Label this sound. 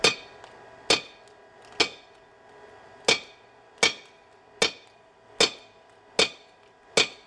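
hammer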